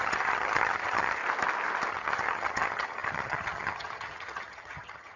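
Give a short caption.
Church congregation applauding.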